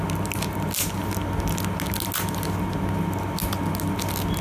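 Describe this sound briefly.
Foil wrapper of a Pokémon card booster pack being bitten and torn open.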